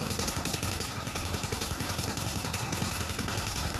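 Diesel engine driving a tubewell pump, running steadily with a fast, even beat, over the rush of water pouring from the pump's outlet pipe.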